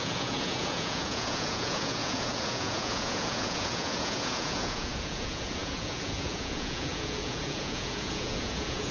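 Water rushing and splashing over rocks in a small forest stream cascade, a steady rush that changes slightly and gets a little quieter about halfway through.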